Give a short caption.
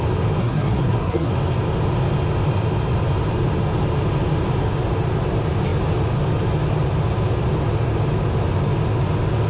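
Steady cabin noise of a Cessna P210 Silver Eagle's Rolls-Royce turboprop engine, heard from the cockpit at low power as the plane rolls along the runway after landing: a constant low drone with a faint steady high tone over it.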